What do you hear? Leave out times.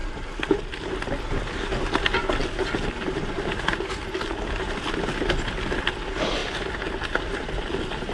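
Kona Rove LTD gravel bike on WTB Byway 650×47c tyres riding over a rough trail: continuous tyre and rolling noise with frequent irregular rattling knocks from the bike.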